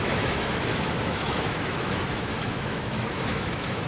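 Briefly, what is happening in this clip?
Double-stack intermodal container well cars rolling past, with a steady noise of steel wheels on rail that slowly gets quieter.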